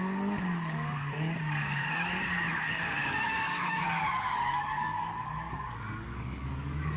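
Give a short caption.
Car drifting in circles.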